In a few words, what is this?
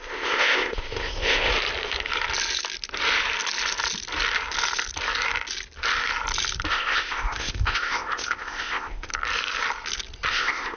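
mortar and pestle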